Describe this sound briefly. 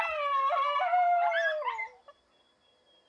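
Coyotes howling and yipping, several voices overlapping, in four bouts with short quiet gaps between them.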